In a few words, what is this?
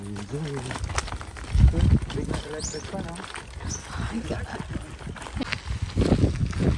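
wind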